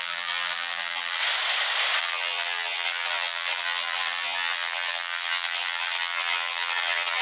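Bandit 1850 chipper with its Caterpillar diesel engine running, throwing chips out of the discharge chute with a steady rushing noise. A faint lower hum comes and goes twice.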